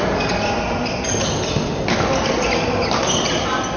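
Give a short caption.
Badminton rackets hitting the shuttlecock, as sharp, irregularly spaced strikes throughout, with players' voices in between, echoing in a large sports hall.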